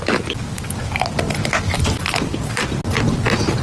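Close-up crunching and chewing of a mouthful of chalk: irregular crisp crackles roughly every half second, the sharpest about halfway through and again near three seconds in.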